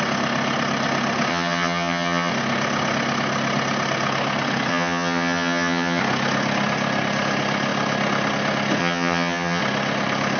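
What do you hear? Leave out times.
New Holland Boomer 3045 compact tractor's diesel engine idling steadily, heard faintly.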